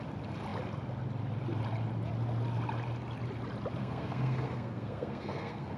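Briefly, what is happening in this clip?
Small waves lapping on open water, with scattered light splashes, over a steady low hum that drops slightly in pitch a couple of times.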